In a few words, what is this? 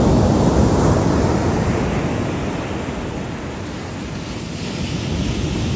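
ocean waves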